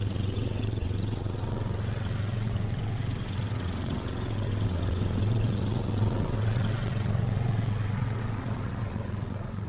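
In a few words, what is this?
snowblower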